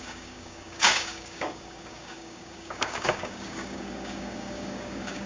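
A couple of knocks, then a side-by-side refrigerator's freezer door pulled open with a few clunks about two and a half seconds in. A steady low hum sets in as the freezer stands open.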